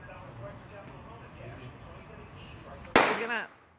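A single sharp firecracker bang about three seconds in, after low background voices, followed by a brief cry.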